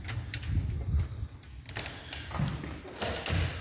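A house's screen door and front door being opened and walked through: a string of clicks, knocks and low thumps.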